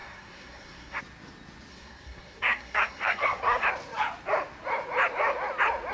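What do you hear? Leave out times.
Dogs barking and yelping: a few single barks.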